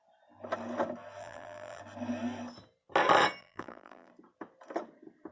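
Electric sewing machine running and stitching for about two seconds, with a steady motor hum under the rattle of the needle. A louder sudden noise follows, then a few shorter ones.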